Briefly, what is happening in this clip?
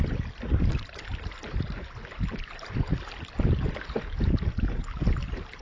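Wind buffeting the microphone in uneven gusts, over water washing and lapping against a wooden boat's hull as it moves along the river.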